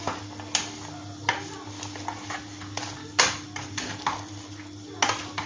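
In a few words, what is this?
spoon stirring pot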